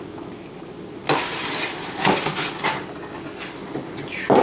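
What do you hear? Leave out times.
Metal spoon stirring and clinking against a stainless steel mixing bowl while flour is mixed into egg noodle dough. A quick run of taps comes first.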